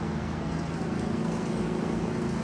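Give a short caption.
Steady low motor or engine hum with a few held tones, running evenly throughout.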